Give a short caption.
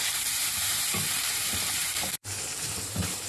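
Ground onion-coconut masala paste frying in oil in a nonstick kadai, a steady sizzle, with a spatula stirring and scraping across the pan a few times. The masala is roasting to the stage where the oil separates at the sides.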